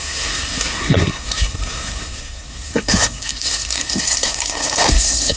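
Rustling and handling noises inside a small car, with two sharp knocks, the louder about a second in and another near the end, as a mesh sunshade is pulled down from the inside of the rear window.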